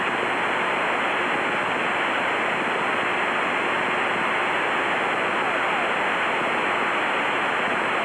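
Steady hiss of radio static through the aircraft intercom, from the direction-finder receiver listening for a practice ELT, with the beacon's tone too faint to pick out.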